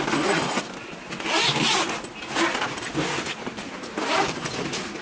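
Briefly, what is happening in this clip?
Padded fabric rifle bag being handled: the fabric rustles and crinkles as the flap and lining are moved, and hook-and-loop straps are pulled apart with several short, sharp rips.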